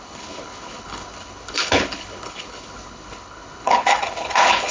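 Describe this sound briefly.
Handling sounds from a cordless stick vacuum's dust compartment: clicks and knocks of plastic parts and the rustle of the fabric dust bag as it is unhooked and pulled out. Three bunches of quick clatter are loudest.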